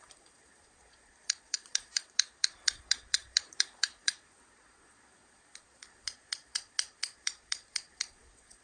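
Hand-held squirrel call, its two parts tapped together in quick, sharp clicks to imitate a squirrel: two runs of about four clicks a second, with a short pause between.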